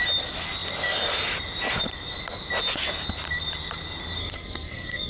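Night chorus of Jamaican tree frogs: a steady high trill with small chirps pulsing through it, and several sharp clicks scattered across it.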